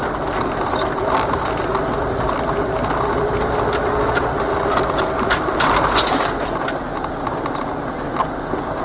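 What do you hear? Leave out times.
Jeep Wrangler engine running steadily as the Jeep crawls through tall weeds and brush, heard from inside the cab, with many short scrapes, clicks and rattles through the drive.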